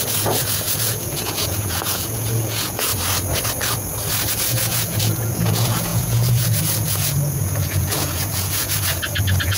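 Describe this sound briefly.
White cardstock being folded by hand along scored lines and pressed flat at each crease: faint rustling, rubbing and sliding of the card, with small scrapes throughout.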